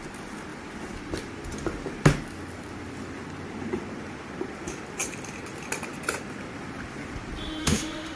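Cardboard carton being cut and opened by hand: a box cutter slitting the sealing tape and the flaps being pulled open, with irregular sharp clicks and knocks, the loudest nearly two and a half seconds in.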